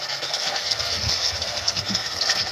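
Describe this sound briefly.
Balls sizzling in a bubbling sauce in a frying pan, stirred with a metal spatula.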